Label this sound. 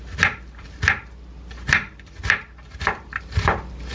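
knife chopping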